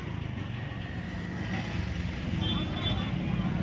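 JCB backhoe loader's diesel engine running steadily close by, growing gradually louder.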